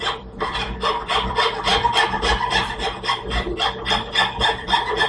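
Hand frame scroll saw cutting a thin wooden board: quick, even rasping strokes of the blade, about four a second.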